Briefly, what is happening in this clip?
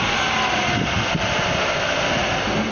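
A car close by: engine running.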